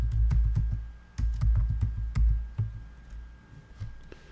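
Typing on a computer keyboard: a quick run of key clicks with dull thumps over about three seconds, then one more keystroke near the end.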